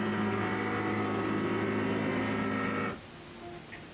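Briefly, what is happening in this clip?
HP LaserJet Pro M148dw flatbed scanner making a preview scan.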